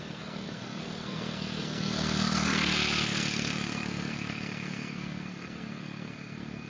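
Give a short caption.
Motorcycles riding past on the street.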